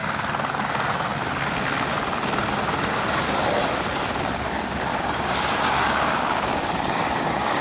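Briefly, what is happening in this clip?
Turbine helicopters running close by, with loud, steady rotor and engine noise.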